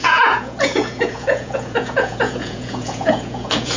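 A person's short laugh about half a second in, then quiet scattered small sounds and a sharp click near the end.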